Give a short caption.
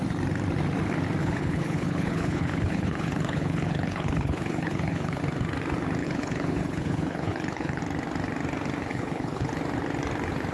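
A steady engine drone passing.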